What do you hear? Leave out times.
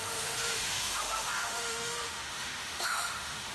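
A voice chanting in long held notes, heard through a phone's speaker, over steady traffic noise from a wet street.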